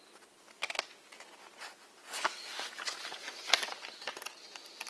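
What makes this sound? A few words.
paper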